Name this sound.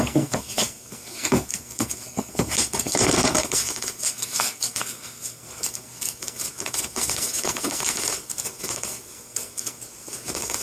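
paintbrush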